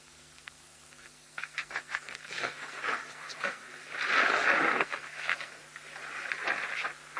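Two African elephants sparring: tusks knocking and clacking against each other, with scraping and rustling of trunks, hide and feet on the ground. It starts about a second in, with a louder rushing scrape a few seconds later.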